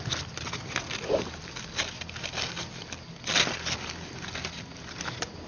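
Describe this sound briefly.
Dry forest leaf litter rustling and crackling as wild mushrooms are picked from it, with a few sharper snaps.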